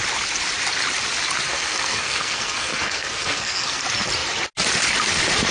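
Steady hiss of rain. About four and a half seconds in it drops out for an instant and comes back louder, with sharp taps scattered through it.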